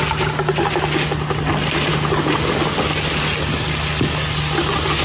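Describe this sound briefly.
Liquid nitrogen pouring from a dewar into a foam cooler and boiling off on contact.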